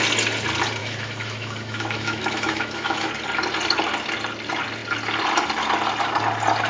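Thick carrot, apple and spinach juice poured from a small jug through a kitchen sieve into a large plastic measuring jug: a steady splashing pour. A low steady hum runs underneath.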